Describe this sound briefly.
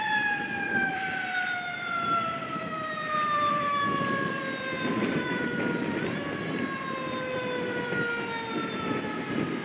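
Fire engine siren winding down.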